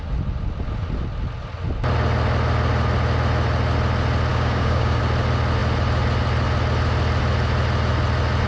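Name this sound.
dragline engine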